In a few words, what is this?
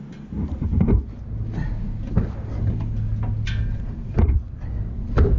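stump grinder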